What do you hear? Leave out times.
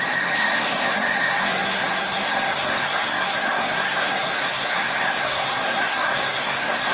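Kenwood KM280 stand mixer's motor running at high speed, its whisk beating eggs and sugar into a foam.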